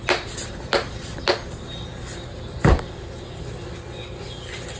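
Latches of a small hard plastic case snapping shut: three sharp clicks about half a second apart, then a dull knock as the case is set down.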